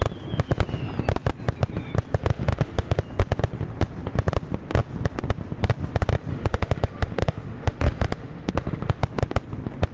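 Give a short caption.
Fireworks display.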